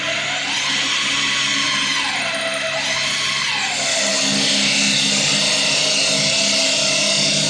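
Routerstar RS1530ATC CNC wood lathe running and turning a wooden blank. The noise starts suddenly, with a high machine whine that rises and falls twice, then settles into a steady run.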